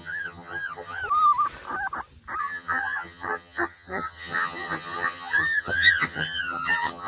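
Young puppies crying in rapid, high-pitched whines and squeals while they are handled. The cries are loudest and highest about five and a half to six and a half seconds in.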